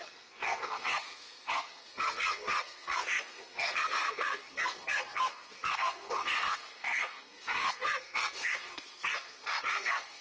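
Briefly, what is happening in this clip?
Several dogs barking continuously at a large snake they have cornered.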